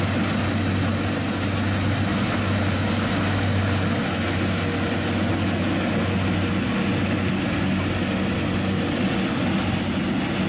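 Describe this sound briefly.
Combine harvester running in a steady, unbroken drone from its heavy engine and machinery.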